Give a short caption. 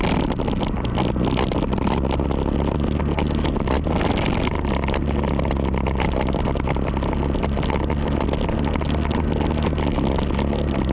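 Sport motorcycle engine running as the bike is ridden along a road.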